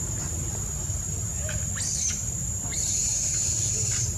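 Infant long-tailed macaque screaming in short, high-pitched, falling cries that grow louder about three seconds in, over a steady high insect drone.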